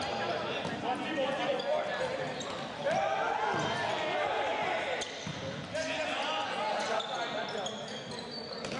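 Volleyball players and spectators shouting and calling over one another on a gym court, with sharp smacks of the volleyball being hit.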